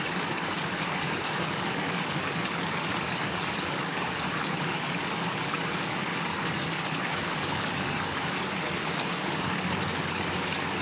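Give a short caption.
Small fountain water jets splashing steadily into a stone basin, an even rushing hiss with a faint low hum beneath.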